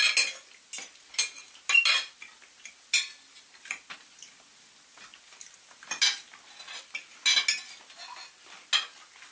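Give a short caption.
Cutlery and china plates clinking and clattering: irregular light clinks, a few at a time.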